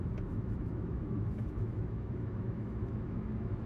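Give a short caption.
Steady low road rumble of a car cruising on a highway, engine and tyre noise heard from inside the cabin.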